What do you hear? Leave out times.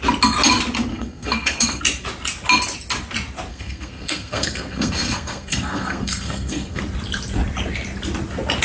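Two people eating soup and side dishes: spoons and chopsticks clicking against bowls, with eating noises in between.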